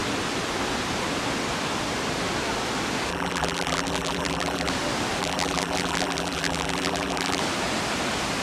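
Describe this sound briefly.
Waterfall.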